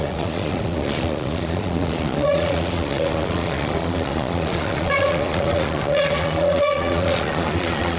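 Subway station escalator running with a steady low rumble. Short, high squealing tones come and go over it, more often in the second half.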